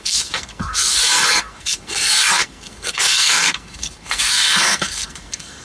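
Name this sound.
knife cutting paper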